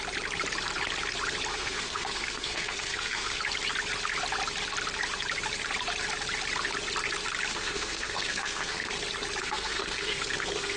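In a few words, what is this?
stream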